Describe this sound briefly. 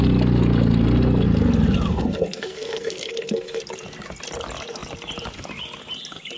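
Rainwater pouring out of a lead-pour pipe into a plastic jar as the pipe is drained.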